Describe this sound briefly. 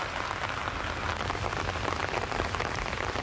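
Rain falling steadily, a close patter of drops.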